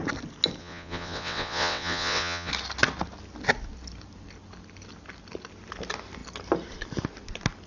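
Close-up sounds of eating pizza: biting and chewing, with sharp mouth clicks and small crunches scattered through and a denser spell of chewing about one and a half seconds in.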